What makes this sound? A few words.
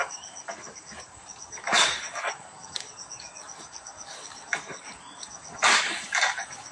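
sickle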